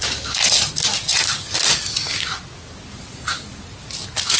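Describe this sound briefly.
Small zip-lock plastic bags of diamond-painting drills being handled one after another: thin plastic crinkling and rustling in short, irregular bursts.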